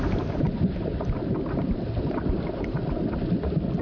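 Red wine poured into a wine glass, splashing and sloshing: a loud, steady rushing with a fizzing crackle through it, swelling at the start.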